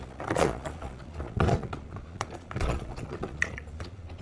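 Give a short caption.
Oru Bay ST folding kayak's plastic hull being unfolded by hand: an irregular run of clicks, crackles and knocks as the folded polypropylene sheet flexes and its creases open out.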